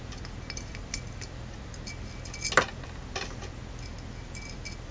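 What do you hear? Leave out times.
Small, irregular metallic clicks and ticks as threaded brass SMA coaxial connectors are unscrewed and handled against an aluminium power divider's ports.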